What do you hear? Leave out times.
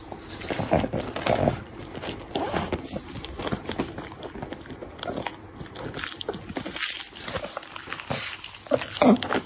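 A pug chewing a chicken nugget, many irregular bites and chews.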